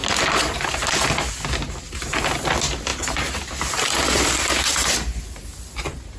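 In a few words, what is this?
brush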